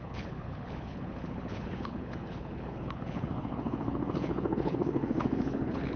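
Outdoor street noise with scattered footsteps and handling clicks from a moving handheld camera. A low hum swells and fades in the second half.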